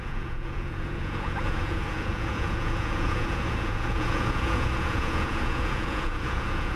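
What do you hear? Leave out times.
BMW R1200R's boxer twin engine running at road speed, mixed with steady wind and road noise on the bike-mounted camera.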